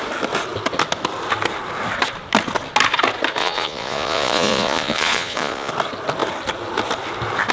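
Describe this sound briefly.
Skateboard wheels rolling on rough concrete, with many sharp clacks as the board is popped, strikes and slides along a concrete ledge, and lands.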